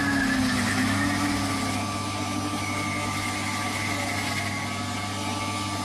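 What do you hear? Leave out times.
Dremel-type rotary tool on a flexible shaft running at high speed, its sanding drum shaping a wooden knife handle.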